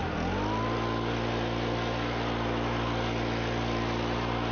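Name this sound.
small engine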